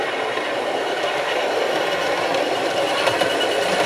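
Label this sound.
model train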